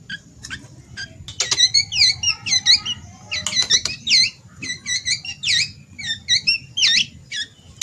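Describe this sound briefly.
Young caged drongo singing: bursts of quick, bright chirping and whistled phrases separated by short pauses, with sharp clicks between some phrases.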